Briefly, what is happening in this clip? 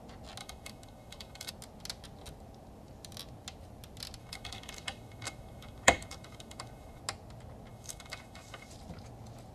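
Irregular small plastic clicks and taps of a screwdriver prying at the clips of an Audi Q7's front grille emblem.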